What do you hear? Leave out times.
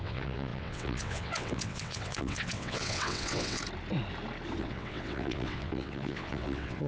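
A boat's engine idles low while the anchor is let go.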